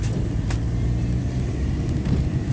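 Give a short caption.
Steady low rumble of a car's engine and tyres heard from inside the cabin while driving slowly.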